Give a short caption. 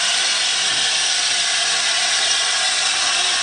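LNER A4 Pacific No. 4464 'Bittern' coming slowly into the platform.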